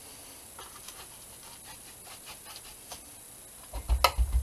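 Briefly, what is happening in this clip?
Paintbrush scrubbing back and forth on an acrylic-painted board in quick rhythmic strokes, each stroke giving a dull thump.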